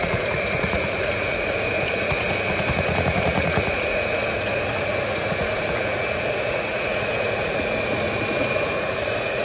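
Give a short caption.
Electric hand mixer running steadily, its twin beaters whirring through a runny egg mixture in a bowl, over a steady motor whine.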